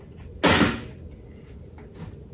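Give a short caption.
Handling clicks and light knocks of an aftermarket footwell panel being held and shifted against an ATV's plastic fender to line up its bolt holes.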